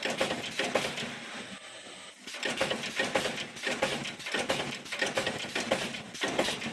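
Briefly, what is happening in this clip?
Mechanical punch press stamping holes in a steel strip at high speed.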